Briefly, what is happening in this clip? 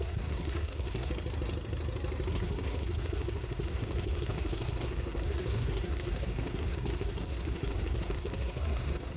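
Engine of an early Case tractor with steel wheels running steadily.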